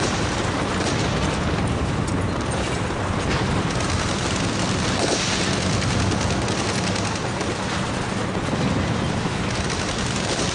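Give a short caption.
Battle soundscape of continuous automatic rifle fire, with a few sharper, louder shots or blasts standing out.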